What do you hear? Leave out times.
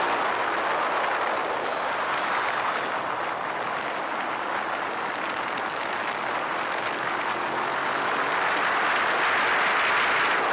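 Ducati 848's L-twin engine running hard at speed, heard from on board under heavy wind rush.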